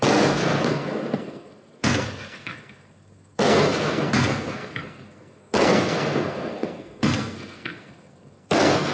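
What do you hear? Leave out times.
Black Cat Hot Mama 15-shot consumer firework cake firing its shots one after another.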